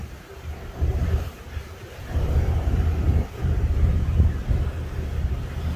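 Boat engines running with a low rumble under wind buffeting the microphone, the level dipping and swelling unevenly.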